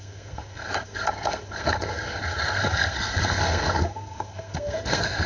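A few light clicks, then a couple of seconds of scraping and rubbing, fading to softer scraping near the end: handling noise as an arm and sleeve brush over the phone's microphone.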